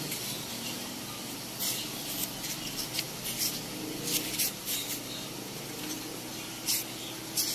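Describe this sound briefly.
Pages of a small printed user manual being turned and flipped by hand, making short crisp paper rustles and ticks, over a steady low hum and rumble.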